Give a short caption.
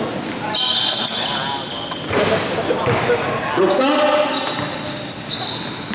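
Basketball dribbled on a hardwood gym floor during a scrimmage, with many short high sneaker squeaks from players cutting and stopping, and players calling out. Everything echoes in a large sports hall.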